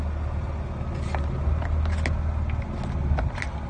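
A car's engine runs low and steady as its tyre rolls slowly over small plastic cups of coloured liquid, with scattered cracks and crackling as the cups break and a quick burst of loud sharp cracks near the end.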